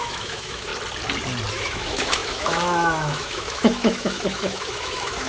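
Steady running and splashing water, with a brief pitched, voice-like hum about three seconds in.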